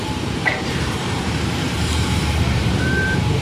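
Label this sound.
vehicle engine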